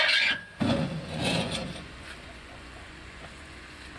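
2020 Jeep Gladiator Rubicon crawling over boulders: a short loud burst of noise at the start, a brief engine rev about half a second in, then the engine running low and steady.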